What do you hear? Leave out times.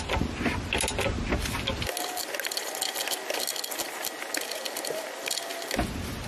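Small socket ratchet clicking in irregular runs as it tightens the 13 mm nuts on the aluminium oil filter housing cap of a Mercedes OM636 diesel, snugged gently rather than torqued hard.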